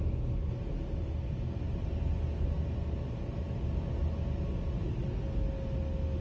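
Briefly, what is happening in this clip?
Cabin sound of a 2010 New Flyer D35LFR diesel city bus under way: a steady low engine and road rumble.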